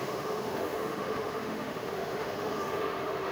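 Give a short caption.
Air compressor for a paint spray gun running steadily, a constant mechanical hum holding one pitch.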